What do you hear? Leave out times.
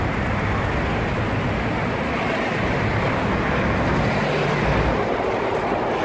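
Steady road traffic noise: a low rumble under a wide hiss, with no single event standing out.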